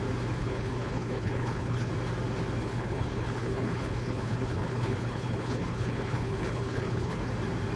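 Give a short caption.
Steady low machinery hum with a rush of air, unchanging throughout.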